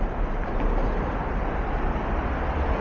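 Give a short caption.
Downtown street ambience: traffic going by.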